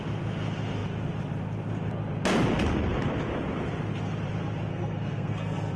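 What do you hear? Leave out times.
Heavy gun blasts from direct-fire shelling of buildings, most likely tank rounds: six loud reports at uneven intervals, each trailing off in a rumble, over a steady low drone.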